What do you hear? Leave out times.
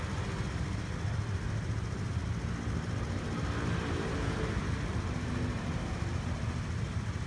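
Street traffic.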